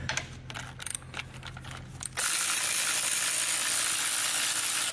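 A few light clicks, then a cordless power ratchet on a socket extension runs steadily for about three seconds, spinning out a bolt on the Detroit DD15 engine, and stops near the end.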